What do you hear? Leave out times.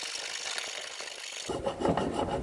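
Several short stretches of tool work cut together.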